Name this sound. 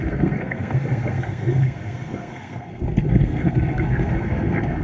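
scuba regulator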